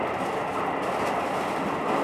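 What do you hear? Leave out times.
Keikyu New 1000 series electric train running through a subway tunnel, heard from inside a passenger car: a steady rumble of wheels on rail.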